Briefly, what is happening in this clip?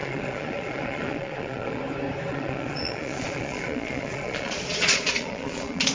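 Cash-payout kiosk working after a weigh ticket has been fed in: a steady mechanical hum.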